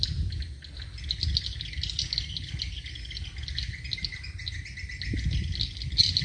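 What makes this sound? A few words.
swiftlet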